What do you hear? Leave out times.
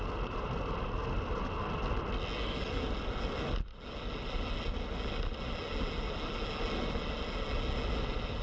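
Steady rush of wind buffeting the microphone, with road noise, from a Specialized Tarmac Sport road bike ridden at speed.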